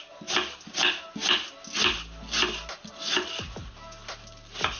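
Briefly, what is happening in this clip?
Kitchen knife chopping an onion on a wooden cutting board.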